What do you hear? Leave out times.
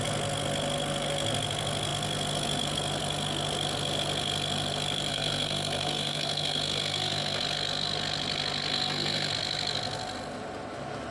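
Milling machine end mill side-cutting a phosphor bronze part: a steady motor hum under a high cutting whine.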